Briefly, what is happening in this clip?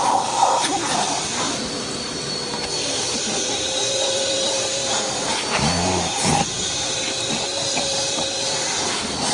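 Shop vac running steadily, its hose nozzle worked over the Great Danes' heads and fur, with a whine in its rush of air that now and then drops out and comes back.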